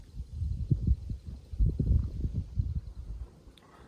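Men gulping lager from aluminium cans: irregular low, soft thuds of swallowing, easing off near the end.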